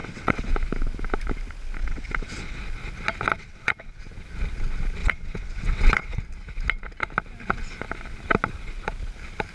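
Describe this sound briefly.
Mountain bike rolling over a rough dirt and gravel track: a steady low rumble from the tyres, broken by frequent irregular clicks, knocks and rattles from the bike as it goes over stones and bumps.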